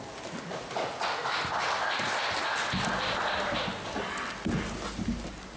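Light clicks and knocks of hard-soled footsteps on a stage floor, with rustling. They are thickest through the middle, and there are a couple of heavier thuds.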